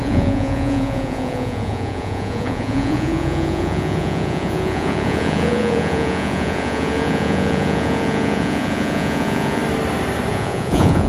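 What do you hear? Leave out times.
Wheel loader's diesel engine idling.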